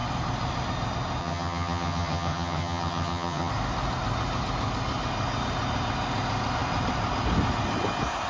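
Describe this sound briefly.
Heavy diesel engine running steadily at idle.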